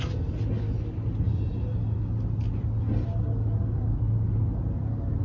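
A 42-inch Hampton Bay Bridgeton ceiling fan running on high speed: a steady low hum from the motor. The fan runs quiet, with a little hum and a little bearing noise.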